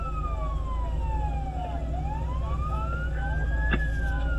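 Fire engine siren on a slow wail, its pitch rising and falling in a cycle of about four seconds, over the steady rumble of the truck's engine and tyres heard from on board. A single sharp click sounds about four seconds in.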